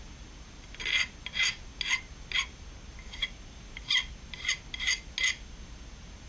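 Hand file scraping over a new Atlas lathe split nut (half nut) in about nine short strokes, in two runs, deburring the part.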